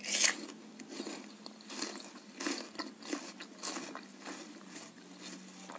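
Chewing of crisp water apple (jambu air): irregular crunches a few times a second.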